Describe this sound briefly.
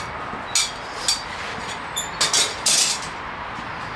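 A steady rushing hiss with about a dozen sharp knocks and clicks.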